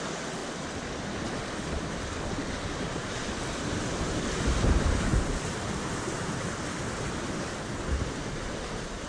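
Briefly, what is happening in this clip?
River rapids rushing past a kayak, a steady loud rush of whitewater.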